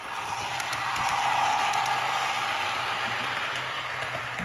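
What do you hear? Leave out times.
N gauge model train running along the layout's track, its motor and wheels giving a steady rumble with a low hum.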